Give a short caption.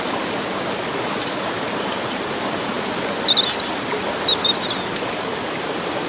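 A small waterfall and rocky stream rushing steadily.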